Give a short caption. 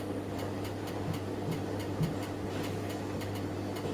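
Samsung Eco Bubble front-loading washing machine running a cycle: a steady motor hum as the drum turns the laundry.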